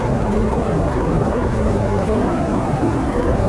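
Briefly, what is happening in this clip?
Steady rush of wind over a handlebar-mounted phone's microphone as a 2011 Honda VTR250 V-twin motorcycle cruises at about 85 km/h. The engine and tyre noise are blended into the rush.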